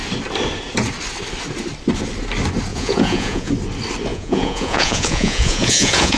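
Scattered rustling and shuffling with a few sharp knocks, the loudest about five and a half seconds in: handling noise of someone working at a wooden animal pen and moving off.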